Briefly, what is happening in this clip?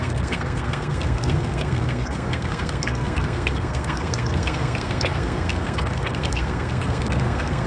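A cat lapping water from a ceramic bowl: a quick run of small wet laps, over a steady low hum.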